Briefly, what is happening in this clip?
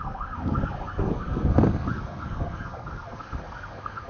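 Fire apparatus siren yelping fast throughout.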